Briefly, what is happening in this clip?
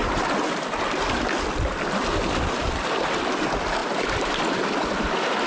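Rushing river water, sloshing and splashing as someone wades through it at about waist depth, with low gusts of wind on the microphone.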